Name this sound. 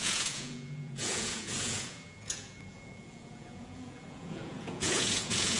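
pneumatic tool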